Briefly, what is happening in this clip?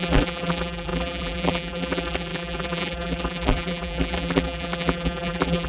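Steady hiss with scattered crackles and three sharp pops: the surface noise of an old film soundtrack that holds no recorded sound.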